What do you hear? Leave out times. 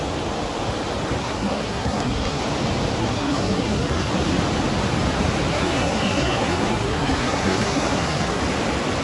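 Ocean surf breaking and washing up a sandy shore: a steady rush of water that swells louder and fades again as the waves come in.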